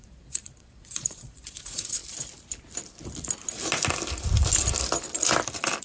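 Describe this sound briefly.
Tangled costume jewelry (metal chains, beads and bangles) jangling, clinking and rustling as hands dig through and pull at the pile.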